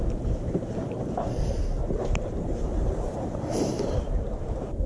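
Wind buffeting the microphone in a dense, steady low rumble, mixed with the wash of the sea. There is a single sharp click about two seconds in.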